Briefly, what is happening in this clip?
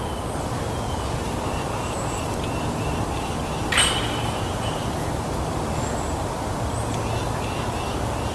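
Outdoor woodland ambience.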